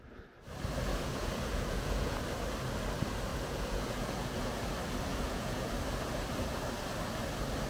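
Steady rush of a small waterfall splashing into a rock pool, cutting in suddenly about half a second in.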